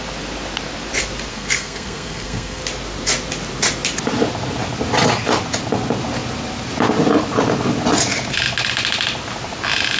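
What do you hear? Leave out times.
Scissors cutting through a tufted rug's excess backing cloth: scattered snips.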